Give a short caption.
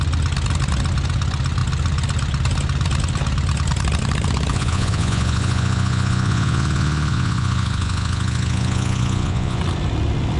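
Motorcycle engines running at low speed and idling in a slow-moving group of bikes, a steady low engine note with no break.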